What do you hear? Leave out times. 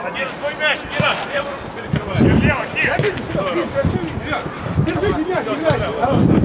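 Footballers' shouts across an outdoor pitch.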